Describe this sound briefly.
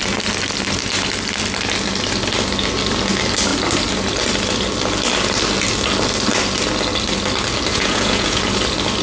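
Coated chicken pieces frying in oil in a nonstick pan.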